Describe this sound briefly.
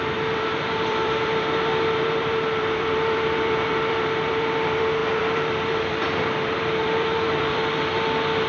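Steady drone of heavy demolition machinery, a constant hum with a fixed whine over an even hiss and no distinct crashes of falling debris.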